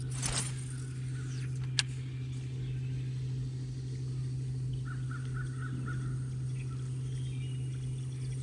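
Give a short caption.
A steady low hum runs throughout.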